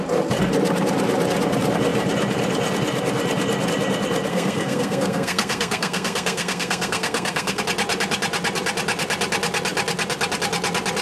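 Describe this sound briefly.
Electric vegetable shredder running as a Korean white radish is pushed into its steel feed chute and cut into thin strips, a loud fast, even rattle.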